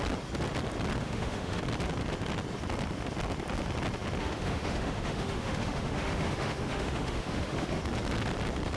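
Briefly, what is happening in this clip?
Steady loud wind rush on the microphone of a Honda CB400 motorcycle cruising at highway speed, with the bike's engine and road noise mixed underneath.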